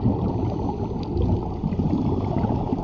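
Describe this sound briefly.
Muffled underwater sound of a scuba dive heard through a submerged camera: a steady dull rush of water and bubbles.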